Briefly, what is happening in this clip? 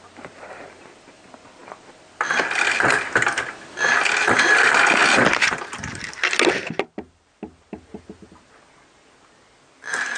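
Magic Pie III electric hub motor spinning the rear wheel off the ground at part throttle, with a steady whine over a mechanical rattle from the chain and pedals it drags round. The dragging is the sign of a faulty freewheel.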